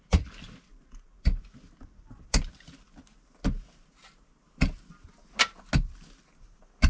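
Sharp, repeated knocks of a hand tool striking something hard, at an even pace of about one blow a second, with two coming close together near the middle.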